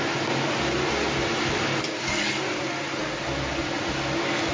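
Steady hum and hiss of commercial kitchen machinery running.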